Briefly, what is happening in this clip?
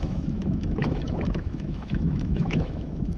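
Wind buffeting the microphone on a fishing kayak at sea.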